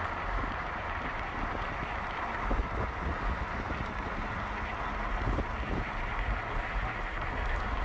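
Steady road and wind noise from cars travelling at highway speed, with a low rumble of engines and tyres.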